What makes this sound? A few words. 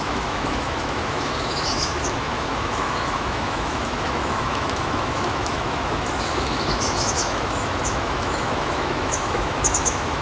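bird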